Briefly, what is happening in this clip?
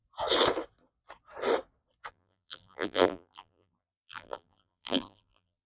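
A person chewing and crunching food close to the microphone, mukbang-style, in irregular bites and chews with short silences between.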